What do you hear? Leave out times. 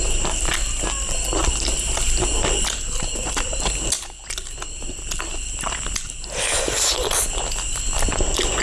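Close-miked eating of curried pork ribs and rice by hand: chewing and biting meat off the bone, with many small wet mouth clicks.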